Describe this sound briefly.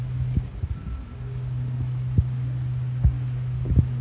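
Low thumps and rumble from a phone and cloth being handled, over a steady low hum.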